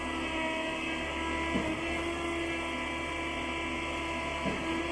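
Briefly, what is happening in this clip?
Truck-mounted mortar boom pump running.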